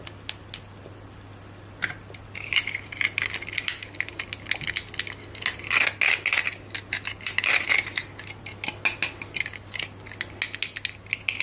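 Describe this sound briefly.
Small plastic doll and a soft plastic snap-on gown handled close up.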